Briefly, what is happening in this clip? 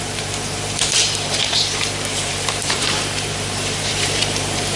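Sheets of paper rustling and crackling as they are handled and shuffled close to a lectern microphone.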